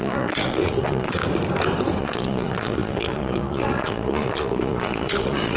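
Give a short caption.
Close-miked chewing and crunching of batter-fried chicken.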